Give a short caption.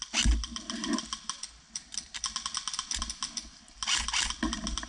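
Airsoft electric rifle firing in long rapid-fire strings, a fast run of mechanical clicks.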